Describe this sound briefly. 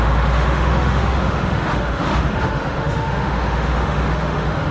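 Heavy truck's diesel engine pulling hard as the tractor-trailer reverses up a steep slope.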